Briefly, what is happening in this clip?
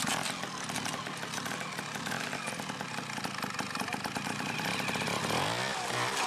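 Trials motorcycle engines revving in short bursts, the pitch climbing and dropping again several times as the riders feed in throttle to clamber over rocks and roots.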